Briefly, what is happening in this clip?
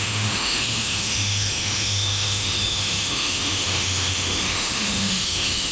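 A few light clicks and knocks of handling.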